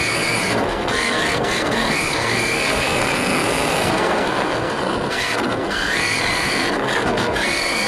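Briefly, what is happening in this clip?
Onboard sound of an electric RC short course truck racing: a high motor and drivetrain whine that drops away and climbs back up many times with the throttle. It rides over a loud, steady rushing noise from the tyres on dirt and wind on the onboard microphone.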